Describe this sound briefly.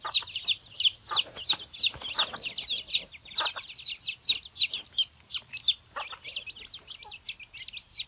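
A brood of chicks peeping without a break, many quick high-pitched cheeps overlapping.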